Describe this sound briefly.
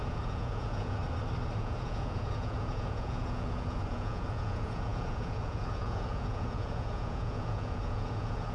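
Peterbilt truck's diesel engine running steadily, heard from inside the cab as it moves slowly across a harvested field: a continuous low drone with a faint steady hum above it.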